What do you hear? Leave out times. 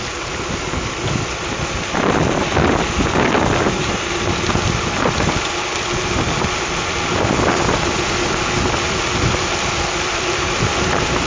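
Wind rushing over the microphone during a fast mountain-bike descent on asphalt, with tyre noise and short rattles and knocks from the bike.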